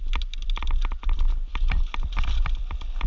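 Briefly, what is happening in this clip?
Mountain bike riding fast down a rocky dirt trail: tyres crunching over gravel and stones, with dense, irregular clattering and rattling from the bike, over a constant low rumble.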